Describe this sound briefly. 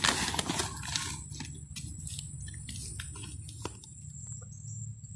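Hands digging into a woven plastic sack of charred oil-palm-bunch soil.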